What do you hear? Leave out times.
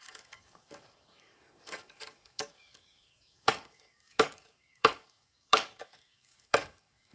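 Cold Steel SR1 Lite folding knife chopping into a wooden board.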